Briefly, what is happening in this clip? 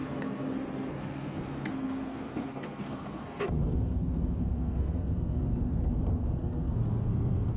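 Running noise of a motor vehicle heard from inside.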